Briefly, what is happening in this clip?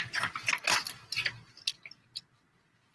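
Paper envelopes rustling and crinkling as they are picked up and handled, with small taps and clicks, in two spells.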